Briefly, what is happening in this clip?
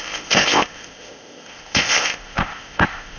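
Hatchet chopping wood on a stump chopping block.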